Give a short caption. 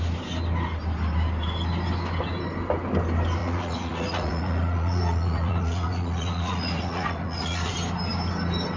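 Sunward crawler excavator's diesel engine running under load with a steady low drone, while its steel bucket scrapes and knocks through broken rock, with a few sharp knocks and some high screeching.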